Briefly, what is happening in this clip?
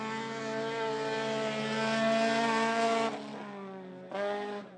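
Dirt-track stock cars racing, their engines running hard at speed. The engines grow louder as the cars come past close by.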